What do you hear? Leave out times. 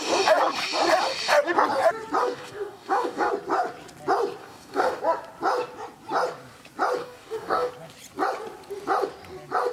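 Large shepherd dogs, a chained Caucasian shepherd among them, barking at each other.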